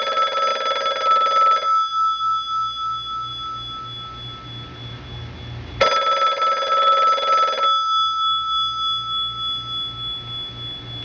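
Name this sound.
telephone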